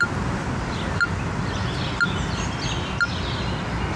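Metronome app on a smartphone ticking at 60 beats per minute through the phone's small speaker: one short, pitched click each second, four in all.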